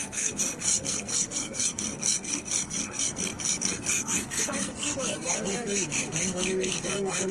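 Knife blade being sharpened by hand on a whetstone: a steady rasping scrape repeated in a fast, even rhythm of several strokes a second as the blade is pushed back and forth across the stone.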